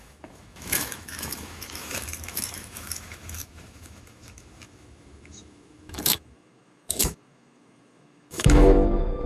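A ring of keys jangling as it is handled, then two short sharp clicks of a key working a door lock. Near the end a sudden loud hit rings on.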